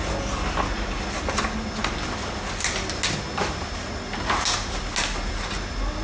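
Banana leaves rustling and crackling as they are pressed and tucked into an aluminium steamer pot, with a few sharp clicks, the loudest twice near the five-second mark.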